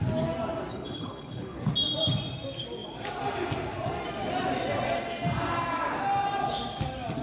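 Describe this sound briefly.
Volleyballs being hit and bouncing on a hardwood gym floor, with sharp smacks now and then, under players' voices and chatter in a large, reverberant gymnasium.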